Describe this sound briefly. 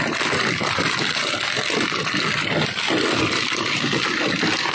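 Water splashing and churning without a break, a dense, even rush of splashes.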